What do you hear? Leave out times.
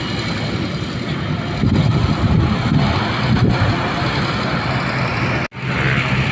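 Diesel engine of a concrete mixer truck running steadily.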